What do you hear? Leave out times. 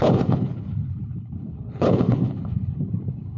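Homemade potash bombs (sulfur and potash powder packed into pipe) going off.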